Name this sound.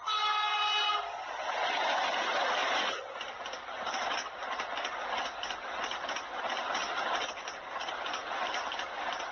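train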